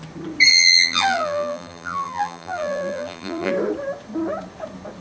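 Chihuahua puppy whining: a loud, high-pitched cry about half a second in that slides down in pitch, followed by a string of shorter falling whimpers.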